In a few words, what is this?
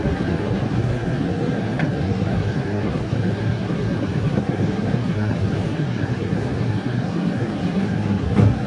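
lathe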